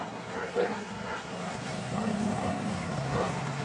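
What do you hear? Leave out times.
Dog barking repeatedly.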